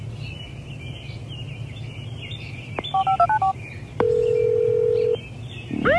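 Phone keypad tones: a quick run of about six short beeps, then a single steady tone for about a second as the call goes through. Near the end an ambulance siren starts, rising steeply in pitch.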